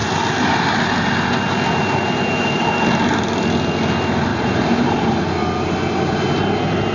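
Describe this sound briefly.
Tracked forestry mulchers running at work: a diesel engine under load and a spinning mulcher drum grinding brush and saplings, steady and loud.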